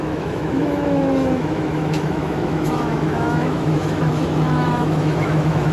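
A steady low mechanical hum with faint voices talking briefly in the background.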